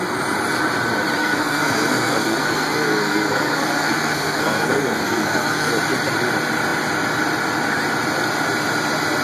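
Engines of heavy machinery running steadily, with a faint steady whine that comes in about half a second in. Indistinct voices are mixed in.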